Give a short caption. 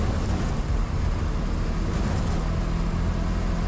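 MSRTC bus engine running steadily under way, heard from inside the bus.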